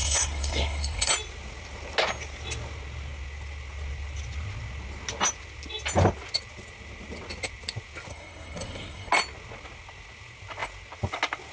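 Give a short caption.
Metal clinks, taps and knocks of spanners and bolts as an old Turaco electric water pump is taken apart, irregular and sharp, over a low hum and a faint steady high tone.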